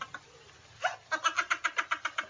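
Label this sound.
laughter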